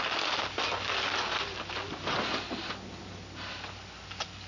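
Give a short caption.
Rustling of clothes being handled.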